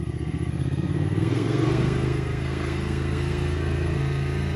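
Triumph Thruxton 1200 R's 1200 cc parallel-twin engine running under way. Its note rises as the bike accelerates about one and a half seconds in, then holds steady.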